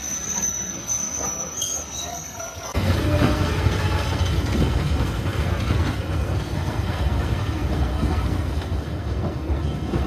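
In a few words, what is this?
train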